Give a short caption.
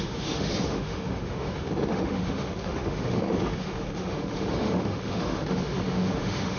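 Shiny PVC rain suit rustling and crinkling as the wearer shifts under the seatbelt.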